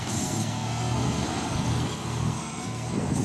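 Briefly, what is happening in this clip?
M35A2 6x6 cargo truck, loaded with sugarcane, running steadily under load as it crawls through soft plowed field: a low, even engine drone.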